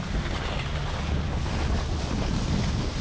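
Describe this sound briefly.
Wind buffeting the microphone.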